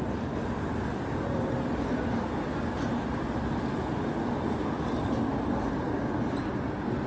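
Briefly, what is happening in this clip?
Shatabdi Express passenger coaches rolling past along a station platform as the train arrives: a steady rumble of wheels on the rails with a low hum under it and occasional clicks.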